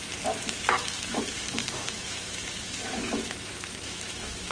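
Chopped red and green chillies and ground fried salted fish sizzling steadily in oil in a frying pan, stirred with a spatula that scrapes the pan in short strokes about every half second. The aromatics are frying until fragrant, before the beaten eggs go in.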